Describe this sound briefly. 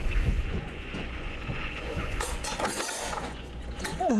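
Metal baking pan clinking and scraping as it is handled with oven mitts and set down on the countertop.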